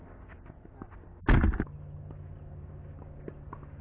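A sudden loud rattling knock close to the microphone about one and a half seconds in, lasting about a third of a second. A few faint knocks of tennis balls being struck come before and after it.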